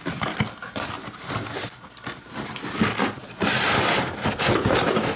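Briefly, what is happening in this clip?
Cardboard toy box handled and opened by hand. Packaging scrapes and rustles.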